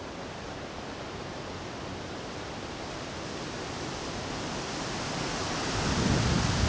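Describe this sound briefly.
Steady hiss of wind that grows louder.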